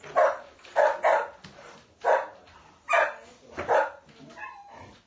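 A dog barking indoors, about six short barks spaced unevenly over the first four seconds.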